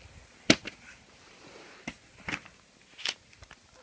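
Handling noise on a handheld phone's microphone: a few sharp clicks and knocks, the loudest under a second in and three softer ones later, over a quiet room.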